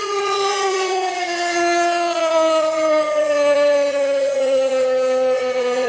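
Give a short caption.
American Signal T-121 Tempest outdoor warning siren sounding a short alert test.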